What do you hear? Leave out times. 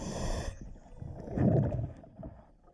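A diver breathing through an underwater regulator: a short hiss of each inhale.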